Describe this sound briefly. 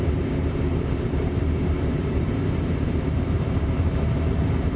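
Steady running noise of a train heard from the driver's cab at speed in a tunnel: a continuous low rumble with a steady hum.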